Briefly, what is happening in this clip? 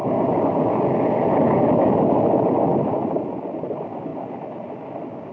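J-2 rocket engine static test firing: a short blast, a brief break.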